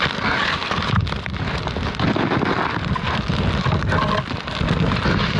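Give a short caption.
Wood campfire crackling and hissing as snow-damp split logs steam on it, with dense small pops and an occasional knock of a log being set onto the fire.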